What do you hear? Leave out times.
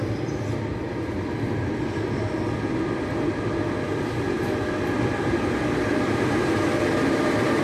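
Trenitalia E.464 electric locomotive running, its motors giving a steady multi-tone whine.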